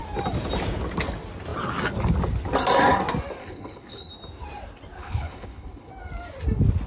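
Puppies' paws pattering and scuffling on a wooden deck as they play, with a metal water bowl clattering loudly about two and a half seconds in.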